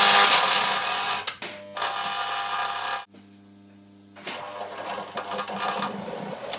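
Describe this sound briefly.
Lionel operating horse corral buzzing and rattling, its vibrating platform shaking the toy horses along the chute, over a steady electric hum.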